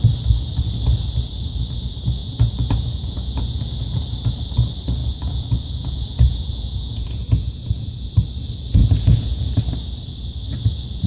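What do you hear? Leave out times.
Scattered small clicks and knocks of screws and a screwdriver being handled on a laptop's plastic bottom case while screws are driven back in.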